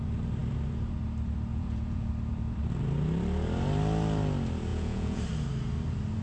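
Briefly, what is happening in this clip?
Side-by-side UTV engine revving up and falling back again and again as it is worked over the trail.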